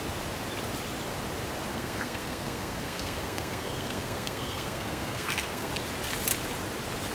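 Steady outdoor hiss, with a few brief rustles and clicks from plants on the bank being pushed aside, most of them in the second half. Two short faint chirps come a little past the middle.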